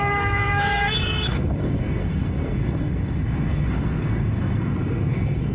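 Road traffic: two vehicle horns honk over each other for about a second and a half near the start, then the steady engine noise of motorcycles and cars continues.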